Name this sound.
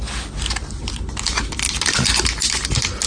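card pack wrapper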